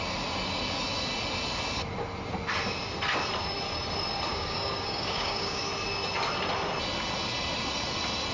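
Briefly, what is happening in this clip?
Airport ramp noise around a Boeing 747-400 freighter: a steady jet turbine whine over a machinery hum.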